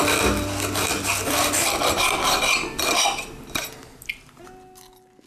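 Table knife sawing through crisp toasted bread on a plate, in repeated strokes. A sharp click comes about three and a half seconds in, then the sound fades away to silence.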